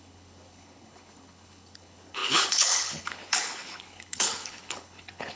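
A person eating close to the microphone: about two seconds in, a loud slurp as a mouthful of saucy braised beef tendon and rice is sucked in from the bowl's rim, then wet lip smacks and chewing clicks. Before it, only a low steady hum.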